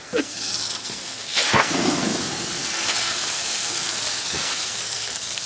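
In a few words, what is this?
flare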